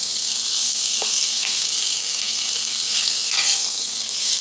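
Shredded cabbage, carrot and taro sizzling in a hot oiled wok as they are stir-fried with a wooden spatula: a steady high hiss with a few short taps and scrapes of the spatula against the pan.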